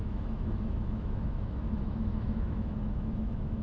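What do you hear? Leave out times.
Steady low road and tyre rumble heard inside the cabin of a Tesla electric car driving on a snow-covered highway, with no engine note.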